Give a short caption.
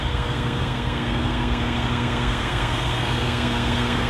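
Big farm tractor's diesel engine running steadily under load while pulling a cultivator.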